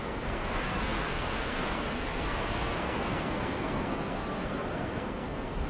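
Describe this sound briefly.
Surf washing onto a sandy beach in a steady wash of noise, with wind buffeting the microphone.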